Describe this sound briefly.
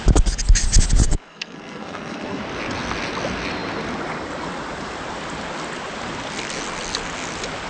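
Steady rush of flowing stream water.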